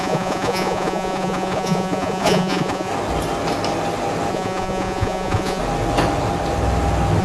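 A window being opened by hand: a few light clicks and knocks from its latch and frame over a steady low hum.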